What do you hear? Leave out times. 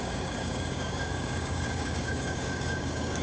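DoALL 916A automatic horizontal bandsaw running, its blade cutting metal stock with a steady rasping hiss and whine over the machine's hum.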